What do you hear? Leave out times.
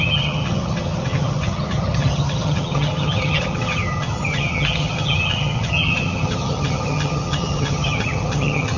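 Birds singing short repeated chirpy phrases over the faint, steady drone of a periodical cicada chorus, with a low rumble underneath.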